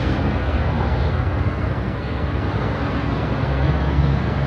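Steady low rumble of city street traffic, swelling slightly near the end.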